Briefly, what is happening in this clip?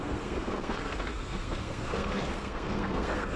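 Running noise of an electric mountain bike being ridden on a rough trail: wind buffeting the camera microphone over a steady rumble, with scattered knocks and rattles from the bike.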